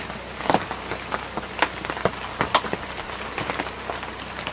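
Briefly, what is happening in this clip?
Steady rain-like pattering: a dense, irregular crackle of drops or ticks over an even hiss, with no bird calls.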